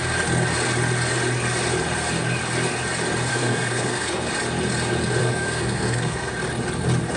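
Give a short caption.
Power drill running steadily under load, boring through the sheet steel of a car's trunk lid from the underside to enlarge a pre-drilled hole.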